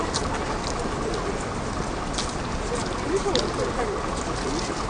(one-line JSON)
{"title": "Kita 3 Jonishi, Chuo Ward, Sapporo, Hokkaido Prefecture, Japan - Pedestrian warning sounds when crossing the road", "date": "2017-02-06 19:30:00", "latitude": "43.07", "longitude": "141.35", "altitude": "25", "timezone": "GMT+1"}